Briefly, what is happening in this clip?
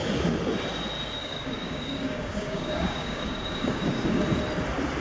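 Bernese Oberland Railway train running slowly over the rails, heard from on board, with steady rumble and clatter.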